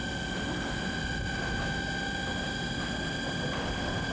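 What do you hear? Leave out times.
Tiltable drip-off lane of an impregnation plant slowly tilting stacked timber packages. It makes a steady machine hum with a high whine.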